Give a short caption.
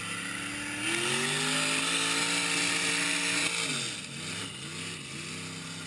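Diesel engine of a lifted monster-style pickup on giant tires, revving hard under load in a tug-of-war pull and belching black smoke.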